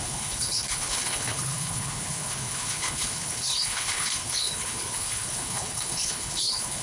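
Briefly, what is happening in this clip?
Plastic mailer bag and bubble wrap rustling and crinkling in short, irregular bursts as hands handle it and slit it open with a box cutter.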